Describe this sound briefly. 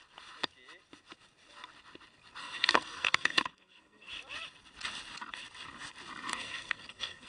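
Camera microphone handling noise: crackling and rubbing as the camera is jostled against fabric, with several sharp knocks.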